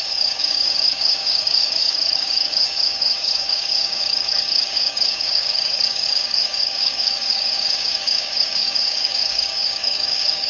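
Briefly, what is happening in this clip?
Night insects trilling in a steady, high-pitched chorus.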